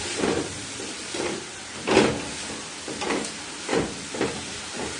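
Vegetables sautéing on low heat in a metal pot, with a faint steady sizzle. Tongs toss them, giving about half a dozen irregular scrapes and knocks against the pot.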